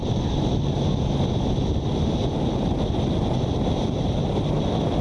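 Car engine running hard at speed through corners on a track, a steady low drone, with wind buffeting the camera's microphone.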